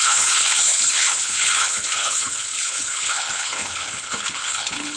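Boiled eggs sizzling in hot mustard oil with turmeric in a small aluminium pot, with light scrapes and knocks as they are stirred. The sizzle is loudest at first and eases off gradually.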